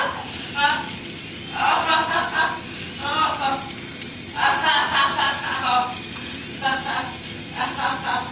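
A high-speed dental drill whines, its pitch wavering up and down, while a man laughs and cries out in short bursts; the whine cuts off suddenly near the end.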